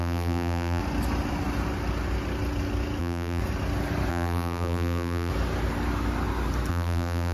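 A car engine idling steadily: an even, unchanging hum.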